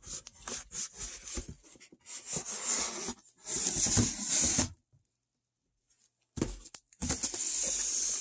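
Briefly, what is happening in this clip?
Cardboard box being opened by hand: packing tape ripped and peeled off in repeated bursts, with shorter rustles and scrapes of cardboard between them and a few pauses.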